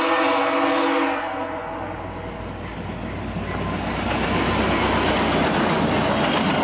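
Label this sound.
train horn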